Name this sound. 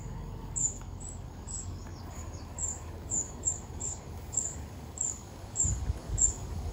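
bird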